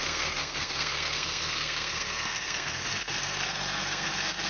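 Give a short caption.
Tractor engine running steadily under load while its mounted wheat reaper-windrower cuts standing wheat and lays it in a row, making a loud, even mechanical din with a steady low engine hum.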